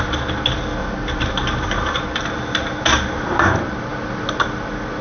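Typing on a computer keyboard: a run of quick keystrokes, then two louder clicks a little past the middle and a few scattered clicks after.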